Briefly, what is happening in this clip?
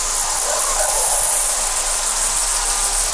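Meadow insects such as grasshoppers and crickets stridulating.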